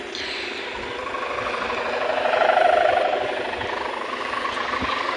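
Kite hummer (sendaren) droning from a kite aloft: a steady warbling hum that swells about two and a half seconds in and then fades.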